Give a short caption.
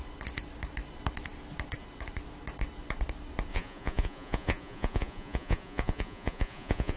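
Fingers tapping quickly on a glass perfume bottle and its cap, close to the microphone.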